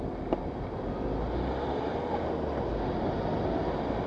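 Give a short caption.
Wind buffeting the microphone of a bicycle-mounted camera, over the rumble of tyres rolling on wet asphalt.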